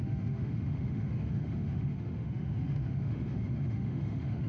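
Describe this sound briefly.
Cabin noise of a Boeing 777-200 climbing out after take-off: its jet engines and the rushing air make a steady low rumble inside the cabin.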